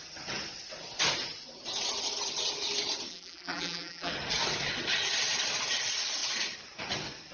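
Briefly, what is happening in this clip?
Automatic single-wire chain link fence machine running, weaving wire into diamond mesh.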